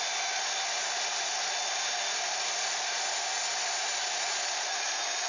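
A portable band saw rigged as a mini vertical metal-cutting band saw, running steadily while its blade cuts through a 3/8-inch aluminum bar. It runs a coarse blade meant for steel, not a skip-tooth blade, and runs too slow for aluminum.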